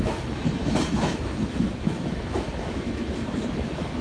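Passenger train running through a tunnel, heard from beside the coach door: a loud, steady rumble of wheels on rail, with a few sharp clacks from the rail joints about a second in.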